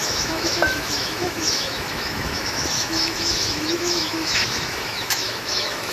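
Birds chirping with many short, high notes throughout, with a few faint low held calls in between. A couple of sharp clicks come near the end.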